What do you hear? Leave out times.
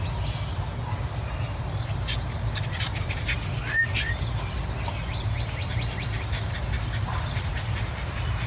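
Puppies heard faintly, with soft dog panting and light rustling over a steady low rumble.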